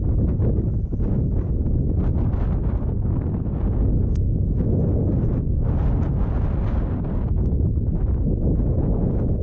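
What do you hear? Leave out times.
Wind buffeting a GoPro Hero5 Black's microphone in a steady low rumble, with skis scraping and hissing through soft snow and a few sharp clicks.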